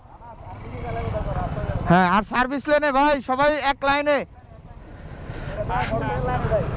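Motorcycle riding noise, engine and wind rumble, rising gradually in loudness twice, under a man talking in short stretches.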